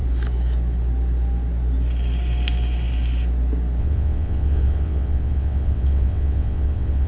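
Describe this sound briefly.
Steady low background hum.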